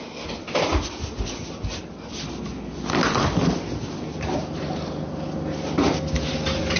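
Handling noise from a phone camera being carried and moved, with several knocks and bumps about a second in, around three seconds in and near six seconds, as the whipped cream can is fetched.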